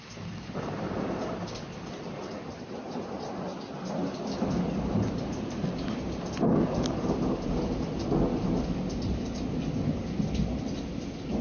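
Thunder rumbling over steady rain: the rumble swells about half a second in, is loudest about six and a half seconds in, and rolls on afterwards.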